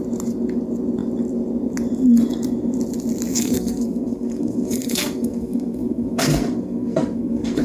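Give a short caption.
An onion being handled and peeled by hand: scattered light rustling and tearing of its papery skin, with a few soft knocks, over a steady low hum.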